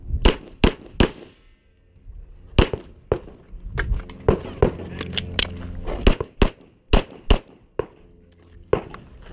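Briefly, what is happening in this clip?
Semi-automatic pistol fired in rapid strings, many sharp shots, often in quick pairs, broken by short pauses with the shuffle of movement between shooting positions.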